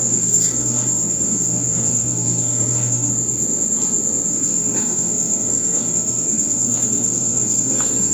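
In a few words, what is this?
high-pitched trill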